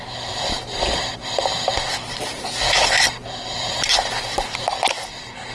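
Kitten nosing and pawing at a GoPro right on top of its microphone: close breathy sniffs and a series of sharp taps and scrapes on the camera housing.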